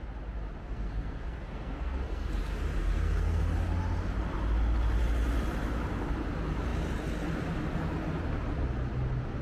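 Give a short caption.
City street traffic.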